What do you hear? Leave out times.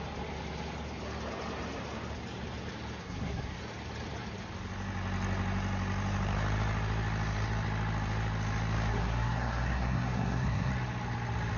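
John Deere 2510 tractor engine running steadily, heard from the tractor itself, its pitch and loudness shifting a few times.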